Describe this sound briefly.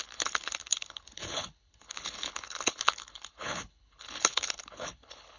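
Hands squeezing and kneading a crunch slime packed with bingsu beads and microbeads, giving an irregular stream of crackling and popping.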